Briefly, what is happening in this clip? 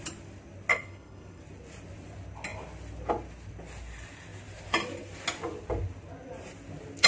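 Metal kitchen tongs clicking and clinking against a plate and a stainless steel pot as stuffed bitter melons are lifted into the water.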